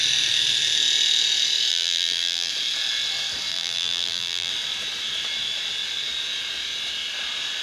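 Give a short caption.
Electric motor of a 00 gauge model locomotive, Caledonian Railway No. 123, whining steadily as it runs along the track with its inspection saloon.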